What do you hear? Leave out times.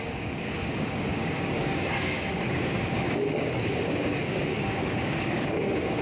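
CC 201 diesel-electric locomotive rolling slowly past close by.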